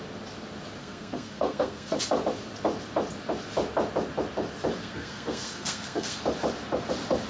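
Marker writing on a whiteboard: a quick, uneven run of short taps and strokes, starting about a second in.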